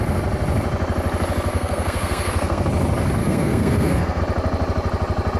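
Motorcycle engine running with a steady, even pulsing beat.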